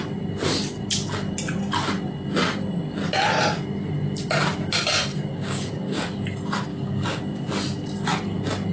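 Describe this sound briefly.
Metal spoon and fork clinking and scraping on a plate during eating.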